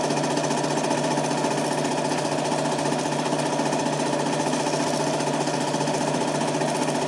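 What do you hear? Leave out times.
Super 8 film projector running steadily: a fast, even mechanical chatter from the film transport over a constant motor hum.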